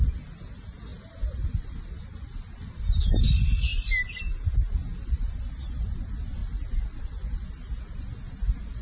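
Crickets chirping in a steady, evenly pulsing high-pitched trill, over gusts of wind rumbling on the microphone, the strongest about three and a half seconds in. A short chirping call comes just after that gust.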